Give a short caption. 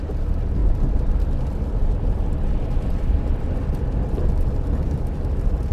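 Steady road noise inside a car's cabin at dual-carriageway speed on a wet road: a low rumble of tyres and engine.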